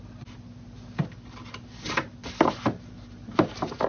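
Books being slid and pushed into place on a bookshelf: a series of short scrapes and light knocks of book covers rubbing against each other and the shelf.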